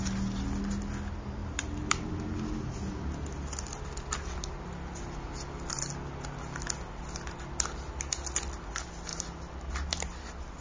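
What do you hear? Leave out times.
A small cardboard box being opened by hand.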